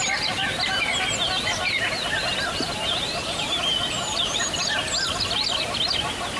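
A dense chorus of many birds chirping at once, short overlapping calls and quick rising and falling whistles running on without a break.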